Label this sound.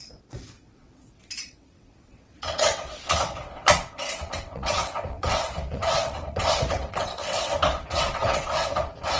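ratchet wrench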